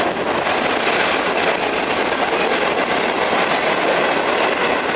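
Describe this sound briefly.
Freight train cars rolling past at speed: steady noise of steel wheels running on the rails.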